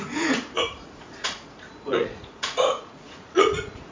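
A man's laughter trailing off, then about four short, throaty, burp-like gasps spaced under a second apart: an acted fit of choking for breath.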